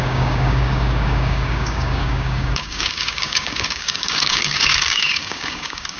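A steady low hum with a hiss over it, which cuts off abruptly about three seconds in. Then a quick run of light clicks and rustles as plastic cordage fishing line is cast off a plastic bottle used as a hand spool, with a few faint high chirps.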